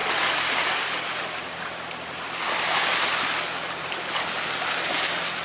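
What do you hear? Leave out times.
Sailboat's inboard engine running steadily under power.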